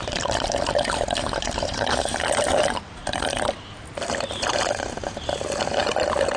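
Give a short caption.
Liquid being poured in two long pours.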